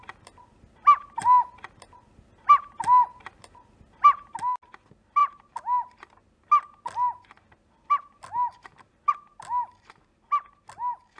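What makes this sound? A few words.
cuckoo clock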